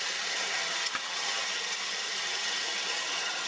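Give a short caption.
A steady hiss from a live-steam gauge 1 model locomotive, with voices in the background.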